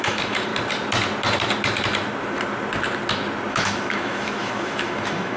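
Typing on a computer keyboard: irregular light key clicks, a quick run in the first two seconds, then a few scattered clicks that thin out toward the end.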